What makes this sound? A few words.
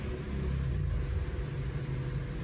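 background rumble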